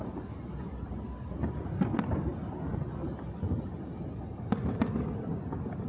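Fireworks display: aerial shells bursting in sharp bangs every second or two over a continuous low rumble.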